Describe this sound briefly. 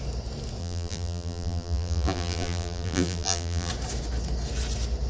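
Scattered soft clicks, taps and rustles of hands handling food, assembling a sandwich of two frosted cookies around a cupcake, over a steady low hum.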